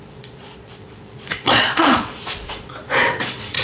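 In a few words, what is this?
handling noise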